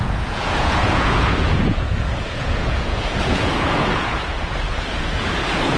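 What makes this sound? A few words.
ocean waves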